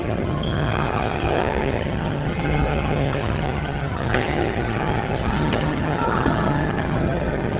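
Badminton rackets striking a shuttlecock, a string of sharp hits about once a second from about halfway through, over the chatter of players in a gym hall.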